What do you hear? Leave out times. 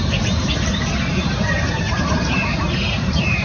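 Birds chirping in the background.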